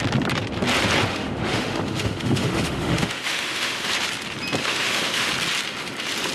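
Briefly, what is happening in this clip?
Heavy wind-driven rain pelting a vehicle, heard from inside as a tornado passes close by. It comes in surging gusts full of small hits on the glass and body.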